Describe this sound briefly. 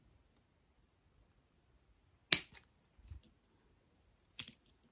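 Beaded wire being handled and twisted: scattered small clicks and rattles of seed beads and thin wire.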